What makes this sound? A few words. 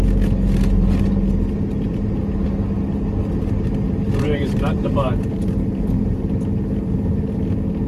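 truck engine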